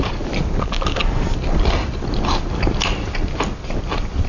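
Crunching and chewing of crispy double-fried chicken bites, with irregular crisp crackles and one sharper click about three seconds in.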